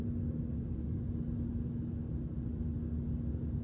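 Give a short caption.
Cabin noise of an Airbus A320 in the climb: a steady rumble of the engines and airflow, with a steady low hum.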